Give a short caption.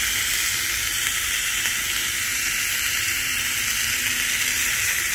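Thin-sliced bacon sizzling on the hot nonstick plates of a preheated mini waffle maker: a steady hiss while the slices are laid on and arranged.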